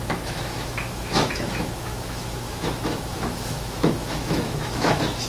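Scattered soft knocks and light clatter of slime-making containers and utensils being handled on a tabletop, over a steady low hum.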